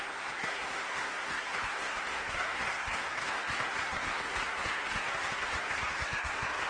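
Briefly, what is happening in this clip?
Large audience applauding steadily.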